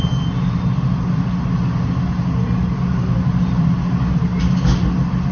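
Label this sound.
hum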